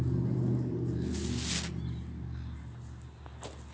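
A road vehicle's engine hum passing and fading steadily away, with a brief hiss about one and a half seconds in.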